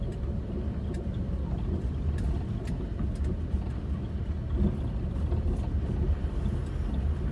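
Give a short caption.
A car driving on an unpaved dirt road, heard from inside the cabin: a steady low rumble of tyres and engine, with scattered light ticks throughout.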